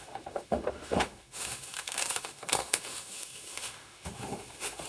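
Thin clear plastic film crinkling and crackling as it is peeled off a clear plastic Funko Pop protector case, with a few sharper crackles, the last near the end.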